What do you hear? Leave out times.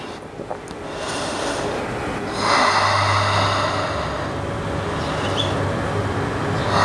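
A woman's slow, deep, audible breaths.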